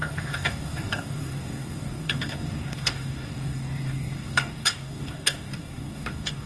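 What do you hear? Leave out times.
Sharp metal clinks, about a dozen at irregular intervals, from a socket and steel bar being worked on the hub bolts of a brake rotor assembly. A steady low hum runs underneath.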